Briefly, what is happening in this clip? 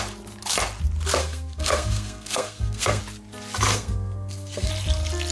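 Chef's knife slicing through a head of Chinese leaf (napa cabbage) onto a wooden chopping board.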